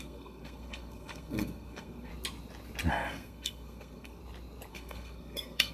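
A man chewing a mouthful of food, with small wet mouth clicks. Two short voice-like mouth sounds come about one and a half seconds in and, louder, around three seconds in. Metal chopsticks click sharply against the bowl near the end.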